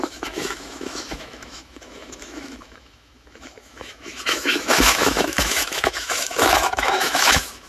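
Small cardboard box being handled and opened by hand: card and paper rustling and scraping, soft at first, then louder from about halfway with a few sharp knocks. It is loudest just before the end, as a paper card comes out of the box.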